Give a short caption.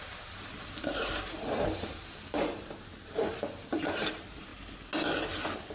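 Steel spoon stirring a thick lemon pickle in a metal pan, mixing in salt, scraping and clinking against the pan at irregular intervals.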